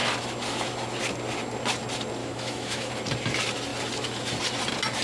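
Hands in rubber gloves folding a juicing cloth around a bamboo liner and orange pulp in a glass tray: soft rustling of fabric with a few scattered light clicks and taps.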